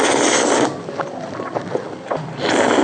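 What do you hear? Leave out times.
Chopsticks stirring and lifting a pile of sauce-coated Wai Wai instant noodles on a wooden board.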